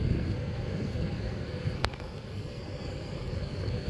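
Wind buffeting the microphone in a low, uneven rumble, with a single sharp click about two seconds in.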